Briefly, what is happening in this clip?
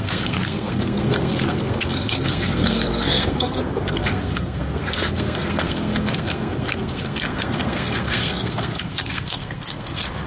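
Close-miked chewing of a mukbang meal: wet mouth clicks and crunching as raw leafy vegetables, rice and salted shrimp are eaten by hand.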